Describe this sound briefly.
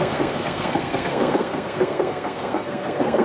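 CC 201 diesel locomotive passing close by with a heavy engine drone.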